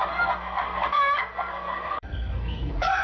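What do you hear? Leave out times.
Chickens clucking in a dense, continuous chatter, with rooster crowing, and a low steady hum underneath.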